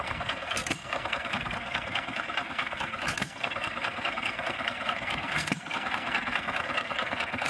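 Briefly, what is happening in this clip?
John Deere Model E 1½ hp single-cylinder hit-and-miss engine running with no belt on its flywheel pulley.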